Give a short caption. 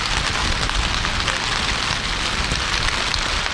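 Steady rain falling, an even hiss dotted with many small drop ticks, over a continuous low rumble.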